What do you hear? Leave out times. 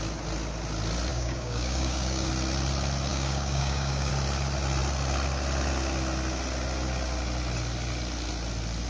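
Diesel engines running steadily at a loading site.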